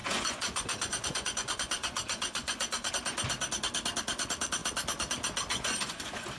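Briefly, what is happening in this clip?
Hydraulic breaker on a Hidromek crawler excavator hammering rock in long runs of rapid, evenly spaced blows, over the excavator's engine. The hammering stops briefly a few times.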